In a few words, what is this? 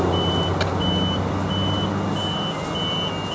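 crossing bell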